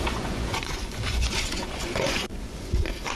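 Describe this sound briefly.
Hard plastic toy house being handled: scattered light clicks and taps as its small plastic doors are opened and pushed.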